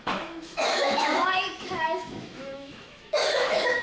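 A child's voice in short, breathy outbursts with sudden starts, around a second in and again near the end, with no clear words.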